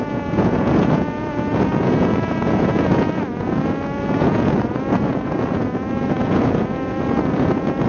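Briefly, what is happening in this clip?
Parrot Disco fixed-wing drone's electric pusher motor and propeller whining.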